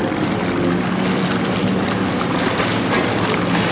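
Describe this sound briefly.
Jet ski engine running at speed across choppy water, its engine note rising and falling as the rider turns, over a hiss of water and spray.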